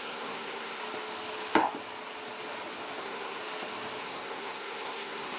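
Sliced onions, tomatoes and green chilies frying in butter in a wok: a steady sizzle, with a faint steady hum underneath and a single sharp knock a little under two seconds in.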